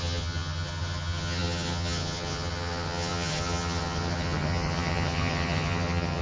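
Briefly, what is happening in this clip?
Mahindra Arjun Ultra-1 555 DI tractor's four-cylinder diesel engine running steadily as the tractor drives past close by, hauling a loaded trolley.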